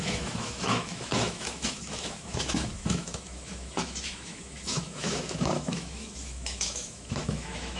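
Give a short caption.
Scissors scraping and snipping through the packing tape on a cardboard parcel, in irregular sharp clicks, taps and scrapes.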